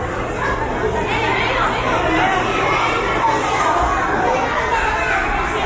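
Overlapping chatter of many voices, echoing in a large hall, with one brief knock about halfway through.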